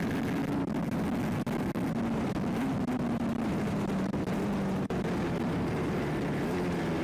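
Aprilia sport motorcycle engine running while riding along, with heavy wind rush on the microphone; the engine note slowly drops in pitch as the bike eases off.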